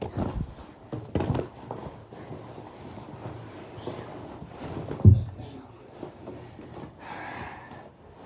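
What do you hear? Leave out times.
Rustling of clothing and scattered knocks as a boy shifts and handles hoodies in a bathtub.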